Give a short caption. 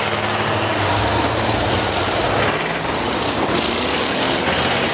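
School bus engines revving under load in a demolition derby, their pitch rising and falling.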